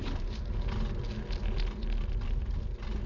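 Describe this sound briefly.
Wind rushing over the microphone of a bicycle-mounted action camera while riding, with a steady low tyre rumble on the paved path and scattered clicks and rattles from the bike.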